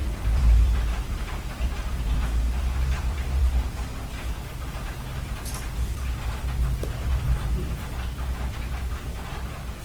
Cardener Street, Barcelona, España - Morning rain
Morning rain recorded with binaural mics stuck into a window.